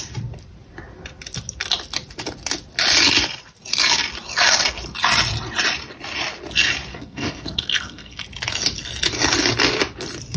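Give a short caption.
Close-up crunching and chewing of a raw green pepper stuffed with labneh and cheese-flavoured rolled corn chips.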